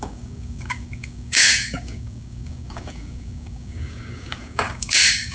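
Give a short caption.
Diagonal cutters snipping plastic cable-tie tails.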